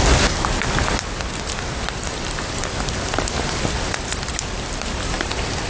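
Irregular sharp crackles and pops from a small wood-burning camp stove with an oiled carbon-steel pan heating on top, as the pan's seasoning gets under way.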